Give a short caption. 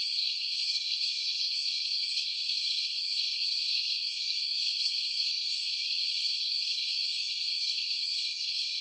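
Steady, high-pitched insect chorus with fine rapid pulsing and nothing low underneath, unchanging throughout.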